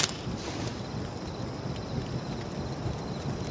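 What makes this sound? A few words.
ambience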